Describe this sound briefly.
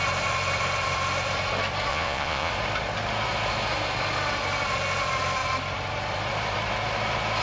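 Engine of a homemade hydraulic backhoe running steadily while the backhoe digs and dumps soil, its pitch dipping slightly now and then.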